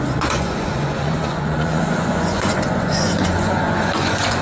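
Light clicks and taps from a hand handling the opened laptop's internal parts: a close pair about half a second in, then a few single ones, over a faint steady low hum.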